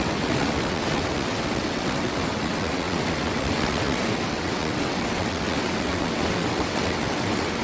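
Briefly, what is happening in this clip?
Waterfall cascading over rock.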